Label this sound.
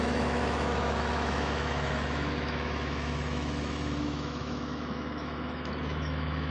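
tractor engine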